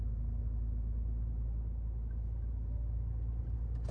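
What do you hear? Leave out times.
Heavy truck's diesel engine running steadily under way, a low drone that dips briefly a few times.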